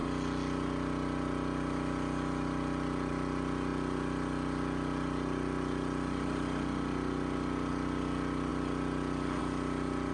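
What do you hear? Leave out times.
Gas pressure washer engine running steadily at constant speed while it drives a rotary surface cleaner over concrete.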